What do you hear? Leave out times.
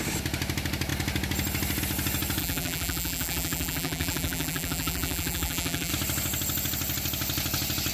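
Engine running steadily to drive a sawmill's line shaft and flat-belt pulleys, an even, rapid mechanical beat. Its tone shifts slightly a couple of times.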